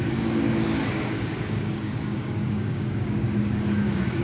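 Road traffic: a motor vehicle engine running steadily, a low hum with a held tone that dies away about four seconds in.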